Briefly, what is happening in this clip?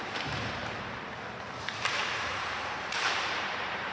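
Ice hockey play: skate blades scraping and carving on the ice in swelling hisses, with a few sharp knocks of stick and puck spread through.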